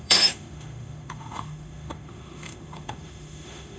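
A metal teaspoon clinks once, loud and short, then a few faint light clicks follow.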